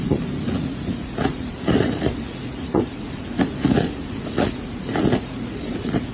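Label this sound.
crochet hook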